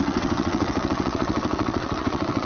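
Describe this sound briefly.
Christini all-wheel-drive dirt bike's single-cylinder engine running steadily at an even idle.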